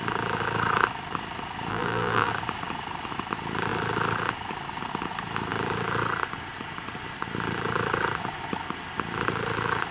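Domestic cat purring softly and steadily, the purr swelling and easing with each breath about every two seconds: a contented, relaxed cat being petted.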